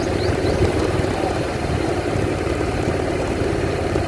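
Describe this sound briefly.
Yamaha NMax 155 scooter's single-cylinder engine running steadily at low riding speed, with road noise.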